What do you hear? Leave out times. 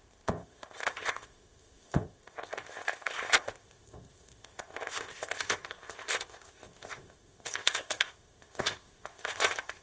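Glossy slime and soft clay being squeezed from plastic piping bags and pressed by hand into a glass dish: irregular sticky pops and crackles, with thin plastic crinkling.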